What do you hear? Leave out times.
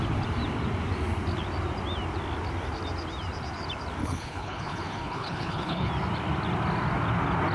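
Boeing 737-800's CFM56-7B turbofan engines running as the jet taxis.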